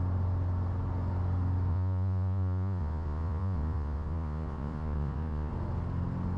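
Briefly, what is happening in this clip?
A vehicle engine running steadily with a low hum, its pitch stepping up a couple of times early on and shifting slightly later.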